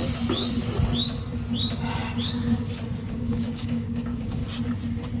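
A pot of porridge on a small cast-iron wood stove hums steadily with a low, even tone. Small birds chirp over it, about six quick falling chirps in the first half.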